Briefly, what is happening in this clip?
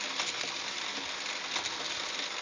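Motorised booster of a Fast Lane toy car racing track whirring steadily, with small toy cars clicking and rattling along the plastic track.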